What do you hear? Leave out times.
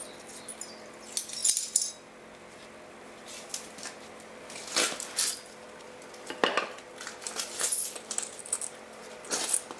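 Helgoland flint being knapped: sharp, glassy clicks and chinks of the worked stone.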